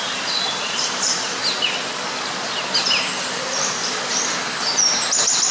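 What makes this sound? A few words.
songbird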